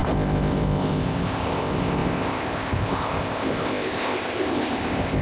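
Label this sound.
ocean waves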